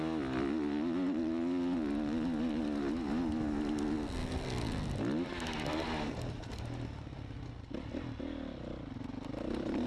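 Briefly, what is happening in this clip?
Motocross bike engine heard close up from an onboard camera, revving hard and easing off again and again as the rider accelerates down straights and rolls off into corners.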